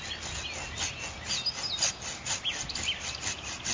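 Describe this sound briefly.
Handsaw cutting through a crape myrtle branch.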